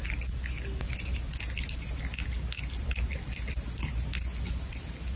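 A cat licking and chewing a piece of mango: faint, irregular wet mouth clicks several times a second, over a steady low hum.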